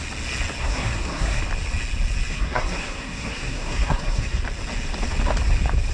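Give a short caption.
Wind buffeting the GoPro's microphone on a mountain bike rolling along a trail, with scattered clicks and rattles from the bike and its tyres over the ground. The wind noise eases a few times and comes back.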